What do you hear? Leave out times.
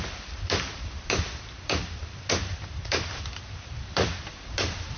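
Hand-forged Kent pattern axe chopping hazel wood one-handed.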